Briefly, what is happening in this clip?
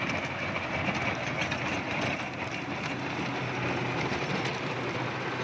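John Deere 5075E tractor's diesel engine running steadily under load while its PTO-driven rotavator churns soil and chops banana plant debris, a continuous rumble with a clattering churn from the blades.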